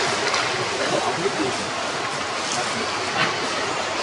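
Steady outdoor background hiss with faint, distant voices now and then.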